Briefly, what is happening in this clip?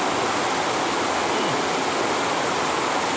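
Water from a small waterfall rushing steadily, a loud, even wash of noise.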